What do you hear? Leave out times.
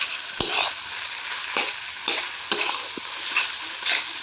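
Food sizzling as it fries in a wok, stirred with a long metal spoon that scrapes across the pan and knocks against it now and then with sharp clicks.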